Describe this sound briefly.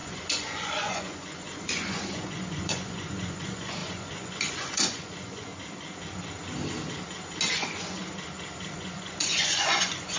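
Flat metal spatula stirring ghugni in a steel pan, knocking and scraping against the pan a dozen or so times.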